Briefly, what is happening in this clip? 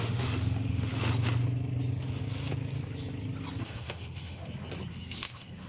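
Cut hyacinth bean vines and leaves crackling and rustling as they are handled, clipped with pruning shears and crushed into a sack, in a run of short snaps.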